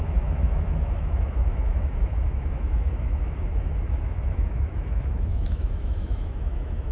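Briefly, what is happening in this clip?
Boeing 737 jet engines at takeoff power, heard from afar.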